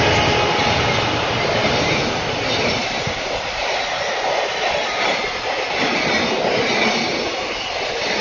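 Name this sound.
freight train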